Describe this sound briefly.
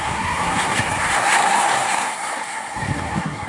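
Time-trial bicycle passing close at racing speed.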